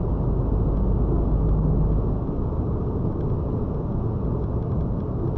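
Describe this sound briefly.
Diesel engine of a KAMAZ 54901 truck heard from inside the cab over steady road rumble as the truck picks up speed.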